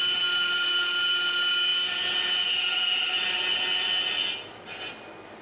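Lathe cutting tool squealing against the turning workpiece, a steady high-pitched screech. It stops about four and a half seconds in, when the cut ends, and the lathe is left running much more quietly.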